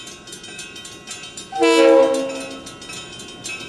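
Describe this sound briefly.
Grade-crossing bell ringing rapidly and steadily as the crossing gates close for an approaching train.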